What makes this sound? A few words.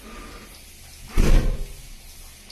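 knock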